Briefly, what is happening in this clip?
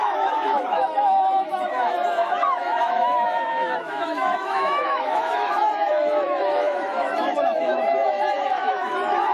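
A dense crowd of mourners, many voices at once, crying and wailing aloud while others talk over them, steady and loud throughout.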